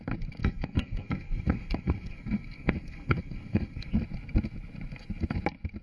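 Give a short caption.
A GoPro strapped to a border collie jolts and knocks in its mount with every stride as the dog runs flat out, a rapid, loud stream of thumps.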